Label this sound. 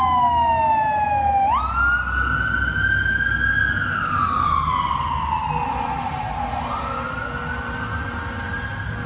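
fire engine siren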